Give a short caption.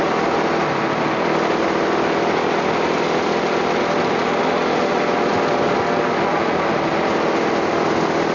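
Onboard sound of a vehicle driving a paved forest road: the engine note rises and falls with speed over steady wind and road noise.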